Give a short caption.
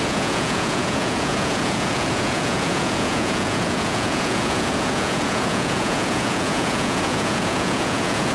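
Merced River rapids rushing just above the drop of Nevada Fall: a loud, steady, unbroken sound of white water.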